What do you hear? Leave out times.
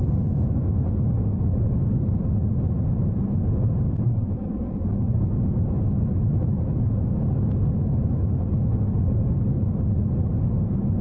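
Steady low rumble of a jet airliner in flight, loud and even, easing slightly a couple of times.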